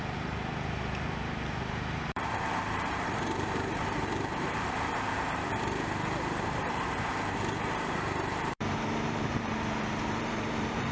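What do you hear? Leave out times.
A small petrol engine running steadily over street traffic noise. The sound shifts abruptly several times.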